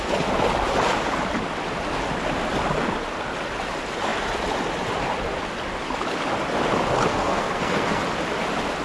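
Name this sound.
ocean waves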